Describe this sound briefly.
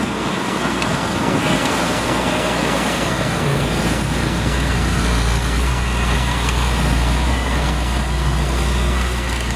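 Fendt 936 Vario tractor's six-cylinder diesel engine working hard under load, pulling a six-furrow Lemken Juwel 8 reversible mounted plough, with the rush of soil pouring off the plough bodies.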